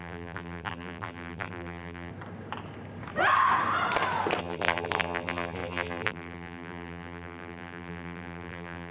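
Table tennis ball being struck back and forth, sharp clicks off the bats and table a few times a second. Near three and a half seconds in, the rally ends with a loud shout and a burst of applause and cheering in the hall, which cuts off suddenly about three seconds later.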